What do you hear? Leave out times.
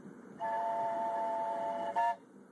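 Miniature ride-on steam locomotive and its cars running along the track with a steady rumble.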